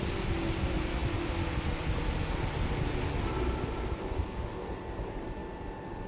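Spindle moulder running, a loud, steady machine roar with faint steady tones in it, easing off gradually over the last few seconds.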